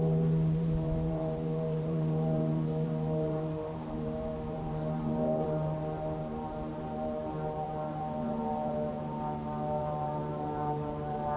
Soundscapes > Urban
2025 09 09 13h45 Quemigny D35 T junction - Zoom H2n MS150 facing SW
Subject : Ambience recording in Quemigny 21220 from the bench under the big tree on the T junction with a Zoom H2n in MS150° mode facing SW (away from the church.) Date YMD : 2025 September 09 at 13h45 Location : Quemigny 21220 Bourgogne-Franche-Comte Côte-d'Or France GPS = 47,229516 4,864703 Hardware : Zoom H2n on a magic arm, with folded socks on used as a windcover. Weather : Mostly cloudy with pockets of light, a bit of wind. Processing : Trimmed and normalised in Audacity. Notes : The bells ring on the hour, and half hour.
MS, Zoom, September, MS150, road, Quemigny, cars, village, FR-AV2, Quemigny-Poisot, rural, 2025, H2n, Bourgogne, church, 21220, Tascam, bells, France